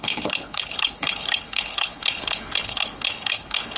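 A mechanical clock ticking steadily, about four ticks a second.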